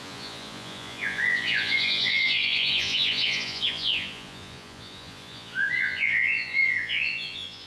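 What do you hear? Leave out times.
A songbird singing in three bursts of rapid, high twittering trills and chirps.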